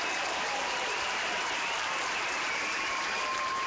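Large crowd applauding steadily, with a few long high notes from voices or whistles held above the clapping.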